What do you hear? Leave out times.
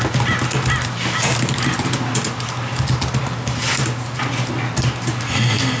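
Computer keyboard keys clicking in irregular typing, over a steady low hum.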